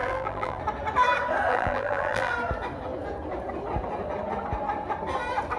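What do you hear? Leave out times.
Chickens calling: roosters crowing and birds clucking, several calls overlapping.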